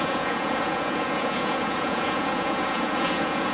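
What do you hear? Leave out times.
Man-made indoor rain from an art installation: a steady rush of water falling onto a corrugated-metal shack and a wet floor.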